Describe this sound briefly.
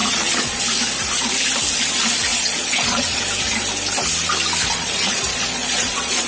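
Kitchen tap running steadily while a whole raw chicken is rinsed by hand under the stream in a plastic bowl, water splashing into the bowl and sink.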